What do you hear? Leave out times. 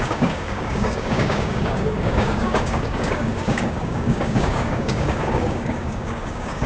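Passenger train coach running over the yard tracks.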